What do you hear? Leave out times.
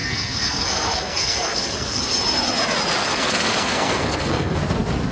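A jet aircraft flying past: a high turbine whine that falls slightly in pitch, over a rumble that grows louder as it nears, loudest late on.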